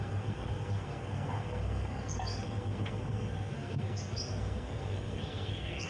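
A small bird chirping, a quick high two-note call repeated three times about every two seconds, over a faint steady background hiss.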